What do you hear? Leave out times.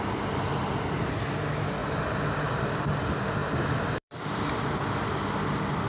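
Steady drone of a tanker ship's machinery with wind noise across the deck, a low even hum under a wide hiss.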